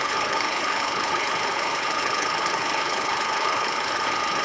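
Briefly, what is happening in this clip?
Film projector running steadily: an even mechanical whir and rapid clatter with a constant high whine.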